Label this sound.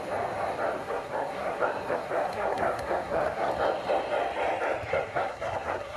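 toy train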